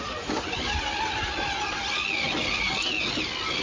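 Electric motors and gear drives of radio-controlled rock crawlers whining. The pitch rises and falls, loudest a little past the middle, as they crawl over rock.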